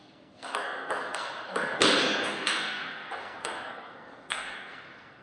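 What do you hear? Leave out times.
Table tennis rally.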